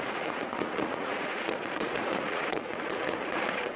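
Fireworks display: a fast, irregular string of sharp cracks and pops from bursting aerial shells, several a second, over a steady hiss.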